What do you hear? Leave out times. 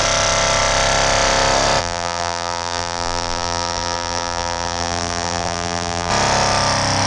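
KastKing Speed Demon cordless electric fillet knife running steadily, its big blades sawing a fillet off a catfish through the ribs.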